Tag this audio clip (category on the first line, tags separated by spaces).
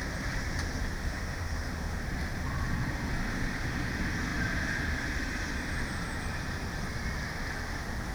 Soundscapes > Nature
artistic-intervention Dendrophone field-recording modified-soundscape natural-soundscape nature raspberry-pi soundscape weather-data